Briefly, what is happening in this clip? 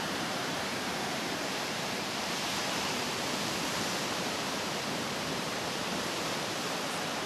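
Ocean surf breaking and washing up a sandy beach: a steady rushing that swells a little as each wave comes in.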